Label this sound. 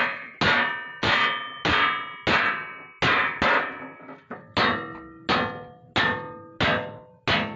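hammer and chisel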